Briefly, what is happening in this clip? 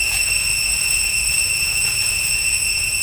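Steady, high-pitched insect drone in the forest: one unbroken tone with overtones that never changes. A few faint short rustles and snaps come through now and then.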